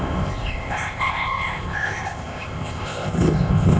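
A rooster crowing once, a call of a second or so starting about a second in, over steady street background noise. A low rumble grows near the end.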